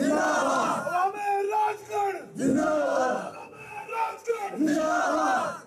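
Rally crowd shouting slogans in unison, about five loud chants in quick succession.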